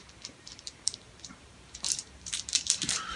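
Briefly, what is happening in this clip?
Small hard sour candies clicking and rattling against each other in cupped hands.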